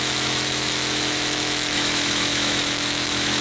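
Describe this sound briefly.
A vehicle engine running steadily, its pitch dipping briefly a couple of times.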